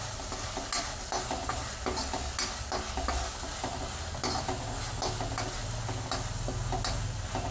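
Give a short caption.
Steel spoon scraping and knocking against a metal kadhai as thick masala paste is stirred and fried, with a steady sizzle of the paste frying in oil underneath. The sharp knocks of the spoon come irregularly, about a dozen times.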